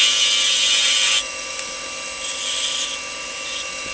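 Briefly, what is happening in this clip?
Wood lathe motor running with a steady whine while a spindle gouge cuts the spinning wood spindle.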